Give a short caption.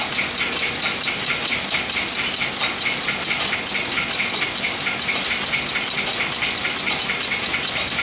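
Brass ship's clock by N.V. Observator Rotterdam ticking, faint, with a fast, even beat.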